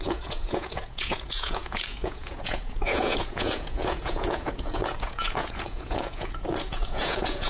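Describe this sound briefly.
Close-miked chewing of cold-dressed tilapia fish skin rolls, a dense run of crisp crunching and crackling bites that goes on without a break.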